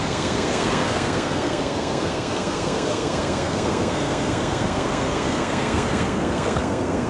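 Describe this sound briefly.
Ocean surf washing on a beach, with wind buffeting the microphone.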